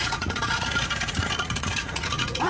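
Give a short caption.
People's voices.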